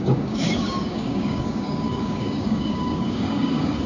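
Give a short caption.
Alstom Citadis electric tram moving off from a stop: a steady low rumble of wheels on rail.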